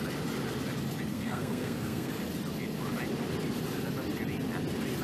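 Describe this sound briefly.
Long intermodal freight train of container wagons rolling past close by: a steady, loud rumble of wheels on rail.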